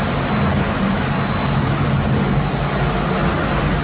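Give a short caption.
Machinery of a running snack pellet extrusion and frying line: motors, conveyors and a rotating drum making a steady, loud mechanical drone with a low hum and a thin, steady high whine over it.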